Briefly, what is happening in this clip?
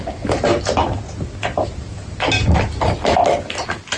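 A Belgian Malinois puppy mouthing and chewing at a cherry tomato on a plate: an irregular run of small wet clicks and smacks.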